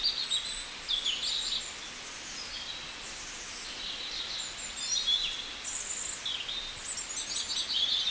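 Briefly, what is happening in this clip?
Small birds chirping and twittering, many short high calls and quick trills overlapping irregularly, over a faint steady hiss of outdoor background noise.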